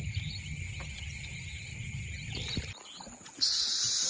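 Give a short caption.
Insect chorus: steady high-pitched buzzing and small chirps over a low rumble.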